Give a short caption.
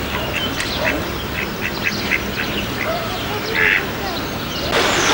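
Ducks calling in short quacks.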